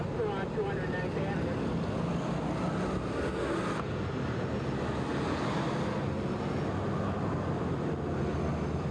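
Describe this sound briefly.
Vehicle engines running in street traffic, a continuous rumble and hiss.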